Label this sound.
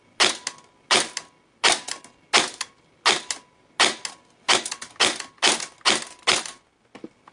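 airsoft gun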